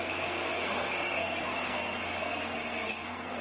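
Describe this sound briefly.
Heavy cargo truck's diesel engine labouring in low gear up a steep hairpin climb.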